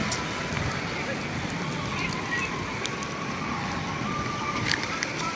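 Steady outdoor background noise, a hiss with faint distant voices, broken by a few sharp clicks about half a second in and again near the end.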